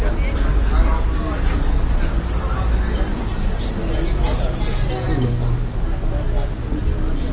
cologne, rudolfplatz, weihnachtsmarkt
weihnachtsmarkt ambience am rudolfplatz mittags. hier: "dreaming of a white christmas" zwischen diversen fressständen und dem stadtverkehr
soundmap nrw - weihnachts special - der ganz normale wahnsinn
social ambiences/ listen to the people - in & outdoor nearfield recordings